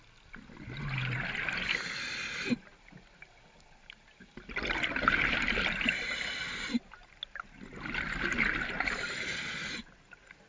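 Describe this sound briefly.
Scuba diver breathing through a regulator underwater.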